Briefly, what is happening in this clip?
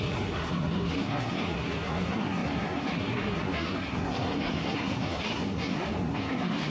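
Sound of an electric train running on rails, played over speakers in a museum theater show: a steady rumble with irregular clicks from the track.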